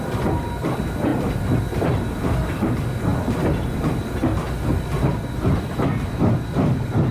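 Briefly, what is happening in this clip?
Southern Railway 2-8-0 Consolidation #630 steam locomotive working under way.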